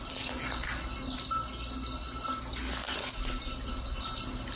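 A picture book's paper page being turned, a short rustle about three seconds in, with a few soft ticks before it over a steady low room hum.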